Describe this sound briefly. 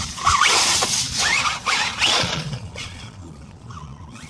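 Integy i10T two-wheel-drive RC monster truck on a 3S LiPo driving off-road, its 2700 kV electric motor whining as the throttle comes and goes and its tyres scraping through dry leaves and grass.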